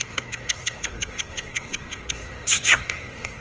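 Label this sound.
tongue click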